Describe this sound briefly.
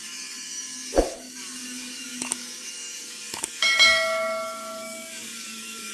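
A small electric power tool's motor runs steadily with a whine whose pitch wavers slightly.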